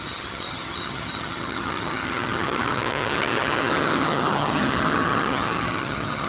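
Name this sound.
traffic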